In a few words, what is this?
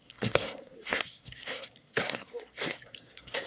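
footsteps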